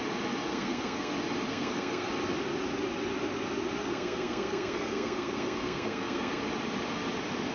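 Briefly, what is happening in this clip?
Steady, even running noise of workshop machinery around an extruder line, with no breaks or changes in pitch.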